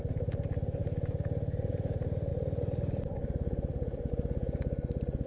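Motorcycle engine running at a steady, fast-pulsing beat while coming down a steep slope in second gear, held back by engine braking instead of the brakes. The note shifts slightly nearly three and a half seconds in, and a couple of faint clicks sound about four and a half seconds in.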